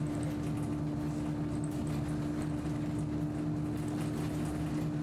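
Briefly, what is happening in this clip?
Scania L94UB city bus running at a steady engine speed, heard from inside the passenger cabin: an even, unchanging hum over a noisy background.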